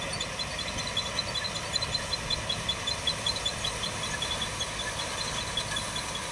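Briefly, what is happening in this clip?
KS Group mini combine harvester running under load while cutting and threshing wheat: a steady engine drone with a constant mechanical whine and fast, fine ticking from the working machinery.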